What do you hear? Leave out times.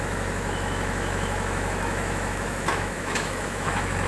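JCB 3DX backhoe loader's diesel engine running steadily while its backhoe bucket digs through mud and broken brick and concrete, with irregular knocks and scrapes from the bucket against the rubble.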